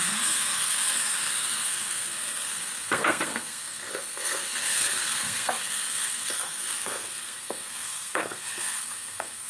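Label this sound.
sizzling milk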